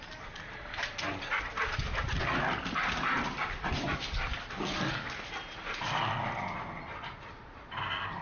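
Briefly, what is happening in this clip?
A pit bull and a small puppy playing tug over a rubber chew toy: dogs panting.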